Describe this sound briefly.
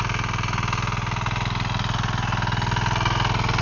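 Small diesel engine of a walk-behind power tiller running steadily under load as its rotary tines churn the soil.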